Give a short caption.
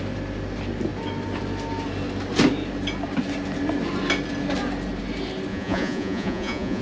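Steady low mechanical drone with sharp knocks and clicks scattered through it.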